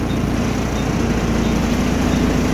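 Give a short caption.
Volvo B7RLE single-deck bus with a rear-mounted six-cylinder diesel, heard from inside the passenger cabin, pulling away and easing off several times: the engine note climbs and falls with each speed-up and slow-down.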